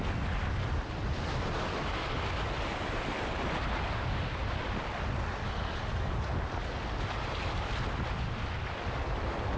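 Breaking surf washing over and around shoreline rocks, a steady rushing wash, with wind buffeting the microphone in a heavy low rumble.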